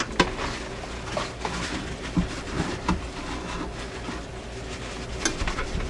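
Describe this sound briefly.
Handling noise in a vintage record changer mechanism: a paper towel rustling and crumpling, with irregular light clicks and taps from the metal parts.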